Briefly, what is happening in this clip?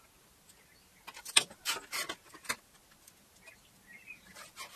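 A steel rule sliding and clinking on a sheet of aluminium while a pencil scratches lines along it.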